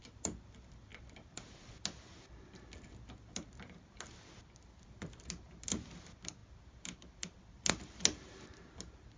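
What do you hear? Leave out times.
Lock pick and tension tool working the pin stack of a Medeco Keymark SFIC core: irregular small metallic clicks and ticks, now and then a sharper click, as pins are lifted and set.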